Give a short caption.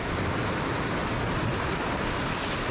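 Ocean surf breaking and washing up a beach.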